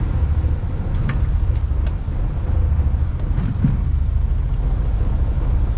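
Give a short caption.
Mercedes-Benz Actros lorry's diesel engine running as the truck drives off slowly, heard inside the cab: a steady low rumble.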